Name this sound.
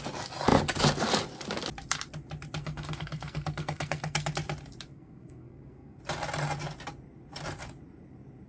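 plant handling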